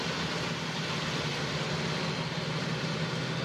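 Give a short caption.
Dronningborg 1250 combine harvester running steadily while harvesting grain. Its engine and threshing machinery make a constant drone with a broad rushing noise over it.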